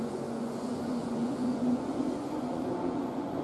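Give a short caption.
A JR 415 series 1500-subseries electric train pulling out, its traction motors humming with a tone that rises slowly in pitch as it gathers speed, over the running noise of the cars rolling past.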